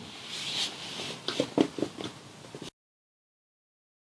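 Plastic clamp pieces sliding and clicking against a metal tube as they are shifted into position, a few short knocks about one and a half to two and a half seconds in. The sound then cuts off abruptly to total silence.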